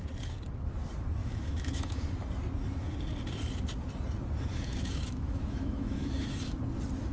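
A Blind Horse Knives Bushcrafter blade shaving curls off a wooden board to make a feather stick: a series of short scraping strokes, roughly one a second, over a steady low rumble.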